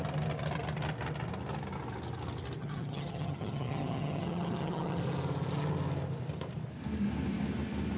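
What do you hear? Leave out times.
Naturally aspirated Mast Motorsport LS7 V8 in a drift car.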